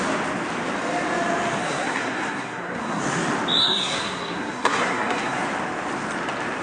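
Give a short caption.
Ice hockey skates scraping and carving on rink ice, with distant players' voices in the hall's reverberant ambience.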